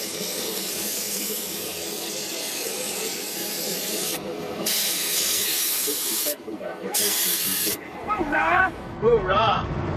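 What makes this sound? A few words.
spray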